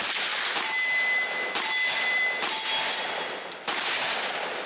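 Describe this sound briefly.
Smith & Wesson M&P 10mm pistol firing about twenty shots at a steady pace.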